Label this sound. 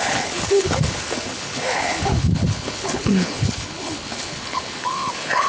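puppy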